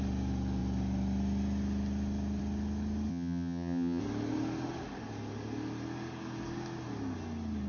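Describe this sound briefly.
Off-road vehicle's engine revving hard on slick rock.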